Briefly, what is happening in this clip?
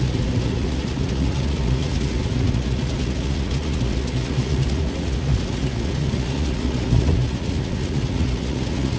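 Car driving on a wet road, heard from inside the cabin: a steady low rumble of engine and tyres with a fainter hiss of rain and road spray.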